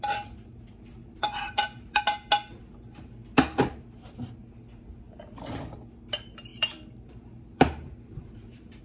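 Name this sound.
dishes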